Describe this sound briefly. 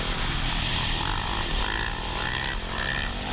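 Several dirt bike engines running and revving at speed, the pitch rising and falling as the riders work the throttle.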